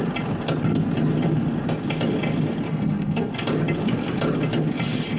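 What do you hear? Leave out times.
Fireworks and firecrackers going off all over a city, heard from afar: a dense, irregular crackle of many overlapping pops and bangs over a continuous low rumble.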